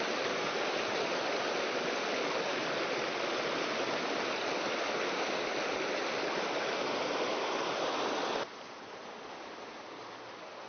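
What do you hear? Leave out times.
Stream water rushing over stones in a loud, steady rush.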